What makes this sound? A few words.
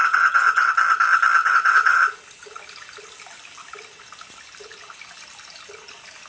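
tree frog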